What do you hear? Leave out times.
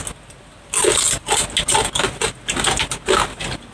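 Cooked stone crab shells cracking and crunching while being eaten, with chopsticks clicking against a metal wok: a long run of short, irregular clicks and crunches.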